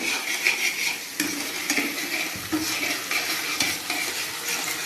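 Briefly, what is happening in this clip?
Chopped onion, capsicum and garlic frying in sauce in a wok, sizzling, while a slotted spoon stirs and scrapes against the pan.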